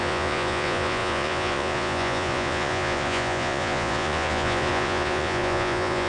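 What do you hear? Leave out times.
Scania R730's V8 diesel engine idling steadily.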